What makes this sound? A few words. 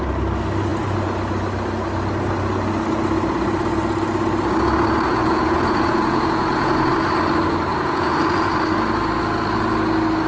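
diesel engine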